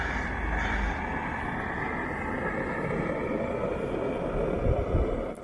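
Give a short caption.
Steady rushing roar of a gas canister camp stove burner under a steaming pot, with a faint tone slowly falling in pitch.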